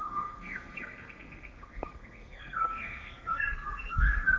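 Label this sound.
birds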